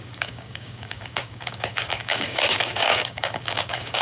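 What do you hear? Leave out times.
The plastic layers of a stiff dollar-store Rubik's cube clicking and scraping in irregular snaps as they are forced to turn, the cube turning hard.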